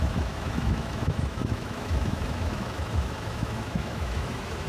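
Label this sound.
traffic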